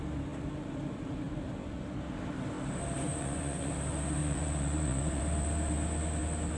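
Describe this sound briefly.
Car cabin noise while driving: a steady engine drone and road rumble.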